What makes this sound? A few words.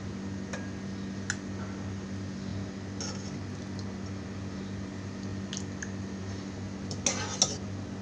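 ladle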